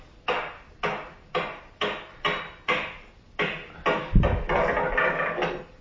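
Repeated sharp blows, about two a second, ringing briefly as they drive an axe into the end of a frozen green oak log. About four seconds in, the log splits apart with a heavier thud and the crackle of tearing wood fibres.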